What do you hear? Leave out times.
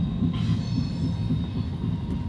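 BNSF freight trains rolling by.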